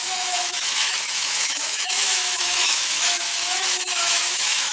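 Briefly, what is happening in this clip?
Zarda rice sizzling in a nonstick frying pan.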